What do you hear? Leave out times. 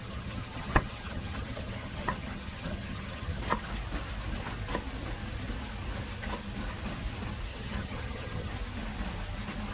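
Cleaver chopping into a pineapple on a wooden chopping block.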